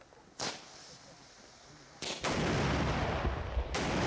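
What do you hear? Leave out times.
Homemade flash-powder ground salutes exploding.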